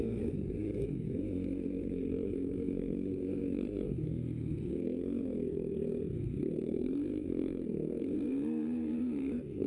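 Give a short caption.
Enduro motorcycle engine heard close from on board, revving up and dropping back again and again as the bike is ridden hard off-road.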